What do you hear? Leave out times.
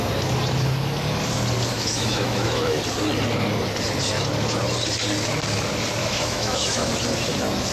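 A heavy vehicle engine running steadily with a low rumble under the indistinct murmur of a crowd's voices.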